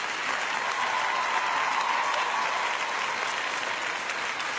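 Crowd applauding steadily, a continuous wash of clapping from a large audience.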